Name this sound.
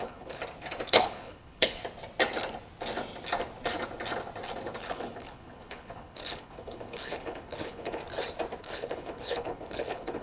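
ratchet wrench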